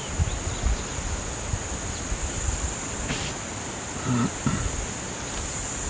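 Steady high-pitched drone of insects, with a few soft low thuds and rustles as an African elephant's trunk tugs at grass.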